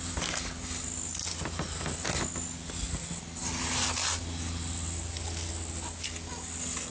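Half Face Blades chef's knife slicing through watermelon flesh and rind on a wooden cutting board, with a few sharp knocks as the blade meets the board, about four spread over the stretch. A steady low hum runs underneath.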